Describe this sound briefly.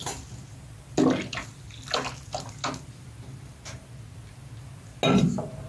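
Flour-and-water mix poured from an enamel bowl into a steel pot of hot water and stirred in with a wooden spoon: splashing, with several short knocks and clinks of the bowl and spoon against the pot.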